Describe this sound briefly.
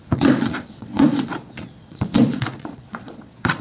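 Kitchen knife slicing green beans on a plastic plate.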